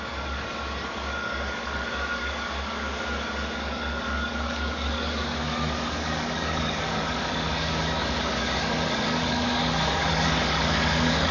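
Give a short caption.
Class 158 diesel multiple unit's engines running under power as the train draws near and passes close by.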